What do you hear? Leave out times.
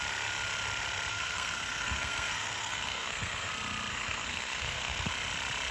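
Corded electric reciprocating saw running continuously, its blade cutting into tree roots at the base of a stump.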